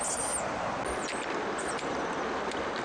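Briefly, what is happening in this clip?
Steady rush of flowing river water.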